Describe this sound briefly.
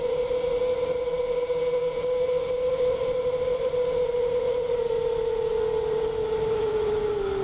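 Electric motor and propeller of an RC aircraft whining in flight, the pitch wandering up and down with the throttle.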